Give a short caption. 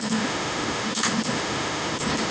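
Computer mouse clicking: short, sharp clicks at irregular intervals, some in quick pairs, over a quiet room background.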